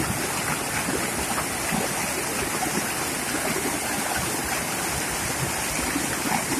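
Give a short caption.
Shallow mountain stream flowing fast over rocks and boulders in small rapids: a steady rushing and splashing of water.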